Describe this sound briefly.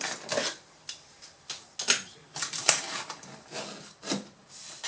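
Irregular clicks, taps and clatter of laptop parts being handled on a workbench: the plastic and metal bottom cover panel and small parts knocked and set down.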